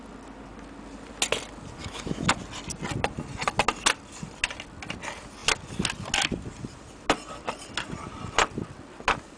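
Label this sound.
clock parts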